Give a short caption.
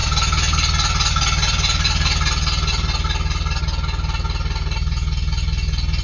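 A 1955 Massey Ferguson TEA20 tractor's four-cylinder petrol engine running steadily, with an even low throb and a clattery top.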